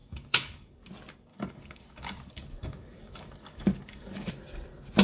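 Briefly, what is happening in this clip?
Hard plastic parts of a Dyson DC50 vacuum cleaner clicking and knocking as they are handled and fitted back together, in irregular sharp clicks with a few louder knocks.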